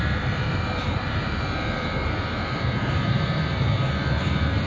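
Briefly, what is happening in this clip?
Electric dog grooming clippers running with a steady buzz as they shave down a Shih Tzu's coat, with a few faint clicks.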